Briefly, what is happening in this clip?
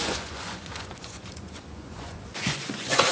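Soft rustling and light knocks as a cardboard cat tent is handled.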